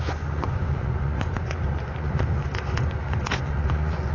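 Steady low rumble of a ferry's engines, with scattered sharp clicks over it.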